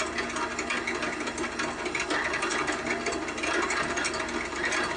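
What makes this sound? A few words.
drill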